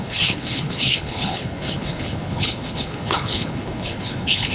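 Palms rolling a log of soft dough back and forth on a plastic tablecloth: faint, irregular brushing swishes. The roll is being evened out so it is as thick in the middle as at the ends.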